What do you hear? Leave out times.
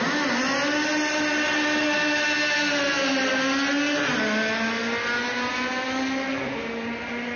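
Race car engines going by at speed.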